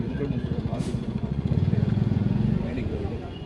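A motor vehicle engine running close by with a fast, even low pulse. It swells louder for about a second midway, then eases back, under a man's speech.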